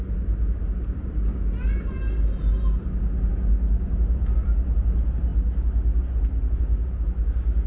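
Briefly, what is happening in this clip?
Street ambience by a station bus rotary.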